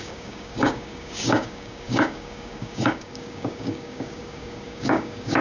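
Ceramic kitchen knife slicing boiled bamboo shoot thin on a plastic cutting board: a series of separate sharp cutting strokes that come faster near the end.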